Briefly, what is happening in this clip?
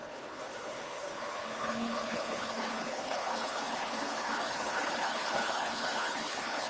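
Portable PCP high-pressure air compressor running on a test after reassembly, a steady motor and fan noise with a whine that rises slowly in pitch as it grows louder.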